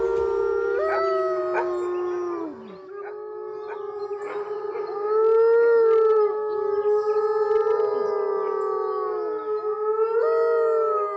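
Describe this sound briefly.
A pack of wolves howling in chorus: several long, overlapping howls that rise and fall in pitch.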